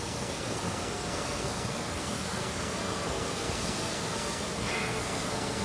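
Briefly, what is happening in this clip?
Factory interior ambience with heavy activity: a dense, steady machinery din under a wavering whine.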